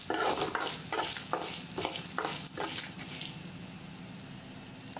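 A steel spoon scrapes around an aluminium kadai in quick repeated strokes, stirring chana dal, urad dal, coriander seeds and dried red chillies as they roast and sizzle in a little oil. About three seconds in the stirring stops, and a softer sizzle carries on, slowly fading.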